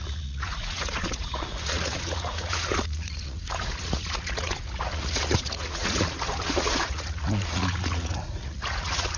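Water sloshing and splashing in a shallow stream, in irregular bursts, with a steady low rumble underneath.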